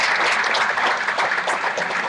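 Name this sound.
applause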